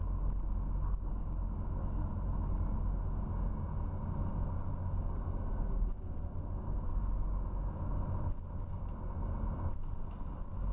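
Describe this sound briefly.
Scania CityWide Euro 6 city bus with a ZF automatic gearbox, heard from inside the passenger cabin while driving: a loud, steady low rumble of engine, drivetrain and road noise.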